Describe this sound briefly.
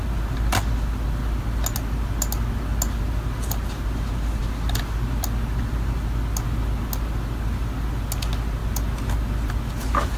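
Irregular clicks of a computer mouse and keyboard, sometimes several in quick succession, over a steady low hum.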